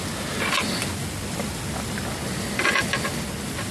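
Mostly quiet room tone with a faint click about a second in and a short cluster of small clicks near the end: a hard plastic 3D print being handled and lifted off the printer bed.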